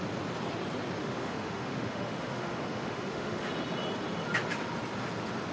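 Steady, even background noise (room tone, a steady hum of ambient noise) with no speech. A faint brief high tone and a small click come about three and a half to four and a half seconds in.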